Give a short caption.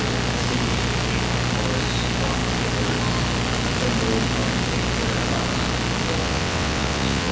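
Steady low electrical hum from the sound system, with a faint, distant voice of someone speaking off-microphone.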